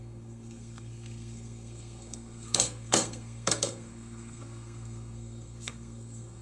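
Lab equipment being handled on a bench: about three seconds in come four short knocks and rubbing sounds as the acid bottle and plastic funnel are set down and a balloon is worked over the flask neck. A steady low hum runs underneath.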